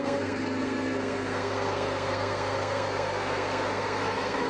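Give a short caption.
Diesel engine of a Liebherr wheeled excavator running steadily.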